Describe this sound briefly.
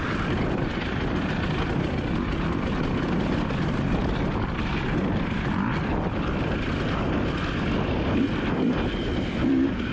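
Dirt bike engines running and revving on an off-road racecourse, their pitch rising and falling with the throttle.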